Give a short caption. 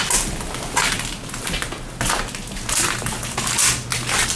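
Footsteps crunching on debris and broken material strewn across a floor, in irregular steps.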